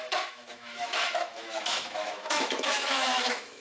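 Metal Beyblade spinning top clinking and rattling against a plastic Beystadium: a run of sharp clicks with brief ringing, busiest in the second half.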